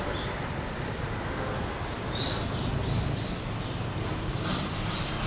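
Street ambience: a steady low rumble of traffic, with a bird chirping a quick run of about half a dozen short notes in the middle.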